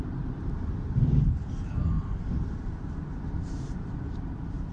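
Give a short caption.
Steady low road and engine rumble inside the cabin of a car cruising on a highway.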